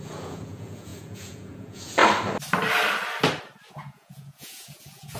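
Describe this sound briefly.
Utility knife scraping along an HPL laminate sheet as it is scored.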